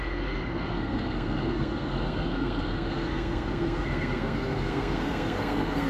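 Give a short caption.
Dirt-track race car's engine running hard on track, heard from a camera mounted inside the car: a loud, steady engine drone that holds throughout.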